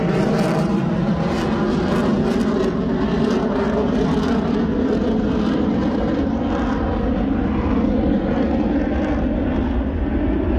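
Aircraft flying over the airfield: a loud, steady engine drone that does not let up.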